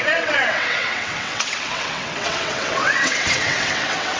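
Youth ice hockey play: skates scraping the ice and sticks clicking, with shouts near the start and a long call about three seconds in.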